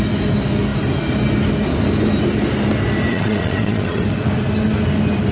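Double-stack intermodal freight train's well cars rolling past at track side: a steady, loud rumble of steel wheels on rail, with a few faint high-pitched tones over it.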